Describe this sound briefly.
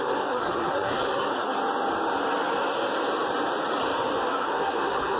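Brush Pro 10-inch counter-rotating brush carpet machine running steadily: its electric motor hums with a faint steady tone while the brushes scrub through the carpet pile as it is pushed across the floor.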